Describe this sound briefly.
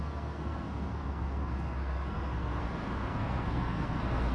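Motor vehicle going by on a cobbled street.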